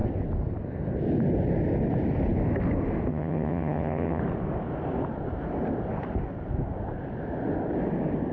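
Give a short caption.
Whitewater river rushing around a kayak: a loud, dense, dull rush of churning water.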